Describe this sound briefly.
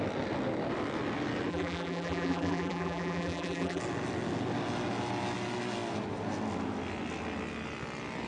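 Vintage flat-track racing motorcycle engines running hard and steadily loud, their pitch repeatedly rising and falling as the bikes accelerate and back off around the dirt oval.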